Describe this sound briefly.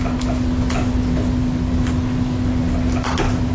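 Peregrine falcon tearing and biting at a quail carcass.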